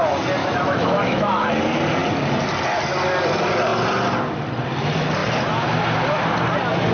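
Several race cars' engines running and revving as they circle the track, the pitch rising and falling, with a brief lull about four seconds in; voices in the crowd mixed in.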